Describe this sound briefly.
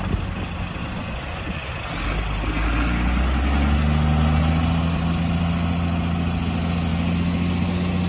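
JCB 718 articulated dump truck's diesel engine running steadily while the tipper body lowers.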